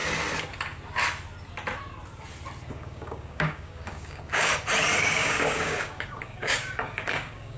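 Cordless drill-driver run in several short bursts, backing screws out of a subwoofer cabinet's top panel, with a few sharp clicks in between.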